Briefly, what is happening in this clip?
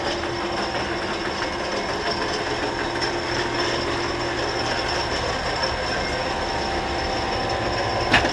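Hardinge DSMA automatic turret lathe running, a steady mechanical hum with several fixed tones.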